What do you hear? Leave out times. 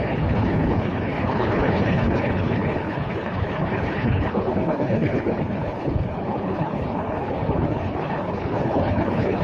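Passenger train horn sounding three short blasts over a steady tone as the train approaches.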